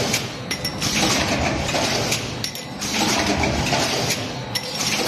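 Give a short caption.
Metal stamping presses running.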